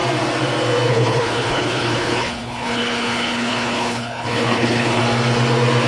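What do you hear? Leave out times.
The TorqueCNC 9060's router spindle turns a carbide-insert surfacing bit at 12,000 rpm as it skims the MDF spoilboard flat.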